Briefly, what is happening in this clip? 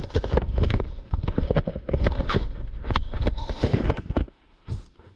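A lion biting and chewing on a camera, its teeth scraping and knocking against the body right at the microphone in a dense run of clicks and rubbing.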